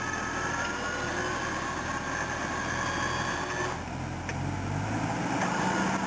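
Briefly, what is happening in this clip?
4x4's engine running in gear under load while a winch hauls the beached vehicle up a steep slope, the engine note shifting in pitch a few times, with a thin steady whine above it.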